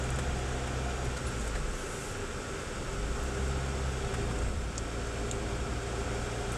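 Car cabin noise while driving: a steady low engine and road drone that eases briefly about one and a half seconds in, then returns.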